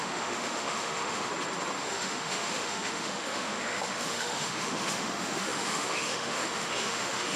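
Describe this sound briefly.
Steady outdoor forest ambience: an even hiss with a thin, high, steady whine running through it and a few faint ticks.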